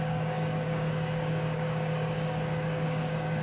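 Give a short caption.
Steady low electrical hum throughout.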